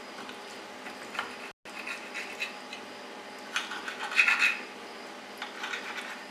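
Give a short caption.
Knife cutting through a baked eggplant moussaka tart and scraping against the serving plate, in a few short, spread-out strokes.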